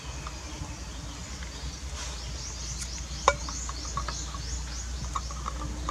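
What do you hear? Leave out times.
Insects chirping in a steady, high-pitched pulsing trill, with a few sharp metallic clinks of tin cans knocking together as they are stacked.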